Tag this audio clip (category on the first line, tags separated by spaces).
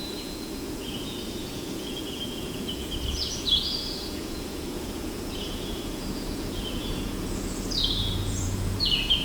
Soundscapes > Nature
weather-data natural-soundscape field-recording nature raspberry-pi soundscape sound-installation Dendrophone alice-holt-forest modified-soundscape artistic-intervention phenological-recording data-to-sound